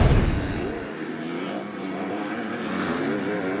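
A loud whoosh with a deep rumble in the first second, the broadcast's transition effect, then 250cc four-stroke MX2 motocross bike engines revving up and down as the bikes race through a corner.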